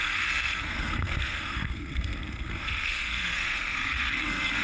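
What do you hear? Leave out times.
Wind rushing over a helmet camera's microphone during parachute canopy flight and landing.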